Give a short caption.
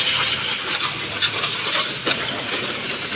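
Self-service pressure washer running, a steady pump hum under the hiss of its water jet spraying down a motor scooter during the final rinse.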